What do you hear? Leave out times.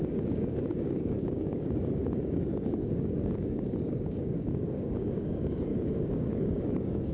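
Motorcycle riding on a gravel track heard through a bike-mounted camera's microphone.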